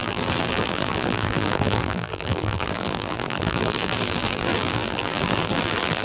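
Rain pattering on a plastic rain cover, with crackling rustles of the plastic as it is handled.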